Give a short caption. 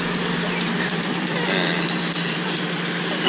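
Caulk gun being squeezed while laying a bead of caulk along a metal window opening.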